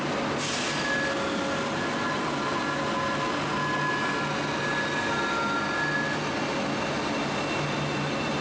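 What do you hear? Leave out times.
Renfe Cercanías Civia electric commuter train pulling in to an underground platform, with a steady loud rumble.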